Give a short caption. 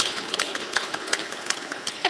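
Badminton rally: rackets striking the shuttlecock, with players' quick footfalls and shoe squeaks on the court mat.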